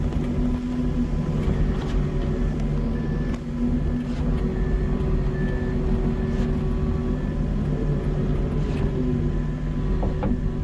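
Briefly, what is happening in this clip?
Heavy truck engine running steadily.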